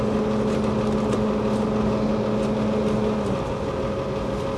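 Steady hum of restaurant kitchen machinery, such as refrigeration or ventilation, with a low tone in it that cuts off about three and a half seconds in.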